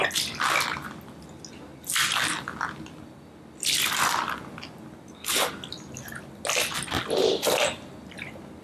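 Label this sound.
water splash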